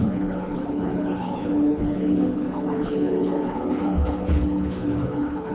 The Dock Arts Centre, Carrick on Shannon, Co. Leitrim, Ireland - The Sunken Hum Broadcast 347 - Exhibition Opening - Willie's Film Playing - 13 December 2013
The sound of "The Sun Sets At A Foot's Pace" showing at the exhibition opening with people walking around and talking in the background.
13 December 2013, 20:00